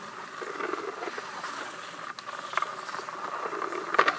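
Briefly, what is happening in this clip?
Battery-powered Cat's Meow cat toy running, its small motor whirring steadily as the wand moves under the fabric cover, with irregular scratching and rustling against the fabric.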